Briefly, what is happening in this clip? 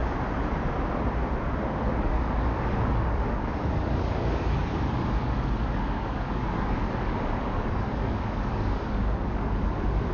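Steady road traffic on a multi-lane city boulevard: a continuous low rumble of cars and buses, swelling gently now and then as vehicles pass.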